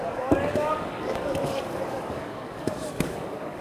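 A few dull thuds of boxing gloves landing during an exchange, the strongest about half a second in, over the steady hum of an arena crowd.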